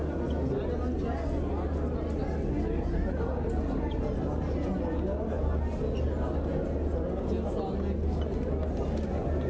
Kadiköy ferry terminal, waiting crowd
Istanbul is very dense. You walk and you sit and you stand among as many people as the space around you can bear. This is the ferry terminal in Kadıköy, bearing a very compressed quantity of people waiting to get on the boat.